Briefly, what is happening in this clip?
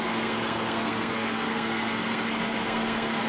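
A stopped R160-series subway train's ventilation and auxiliary equipment humming steadily.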